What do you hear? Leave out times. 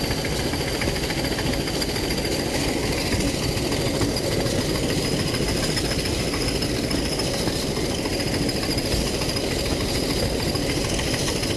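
Class 31 and Class 20 diesel locomotives working hard hauling a train, heard from aboard: a loud, steady mix of engine noise and running noise from the wheels on the rails.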